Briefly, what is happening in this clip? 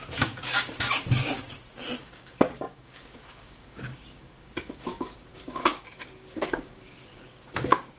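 Scattered sharp wooden knocks and clatter from loose 2x4 boards and a wooden lever pressed against a motorcycle tire to break its bead off the rim.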